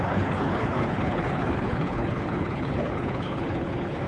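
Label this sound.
wheat thresher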